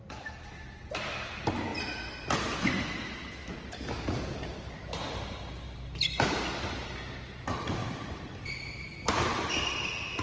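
Badminton rackets striking a shuttlecock back and forth in a rally, a sharp smack about once a second that echoes in a large hall, with short shoe squeaks on the court floor in between.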